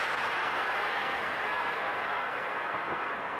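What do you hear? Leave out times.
E3 series 2000 Shinkansen train passing at reduced speed.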